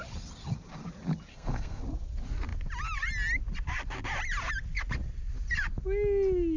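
A ride down a plastic playground slide: rustle, knocks and a low wind rumble on the microphone. Over it come a small child's high squealing cries, one about halfway through and a longer falling one near the end.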